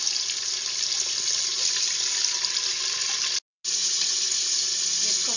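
Mutton pieces sizzling in very hot oil in a pressure cooker, a steady hiss like running water as the meat fries in its own released water. The sound drops out for a moment a little past halfway.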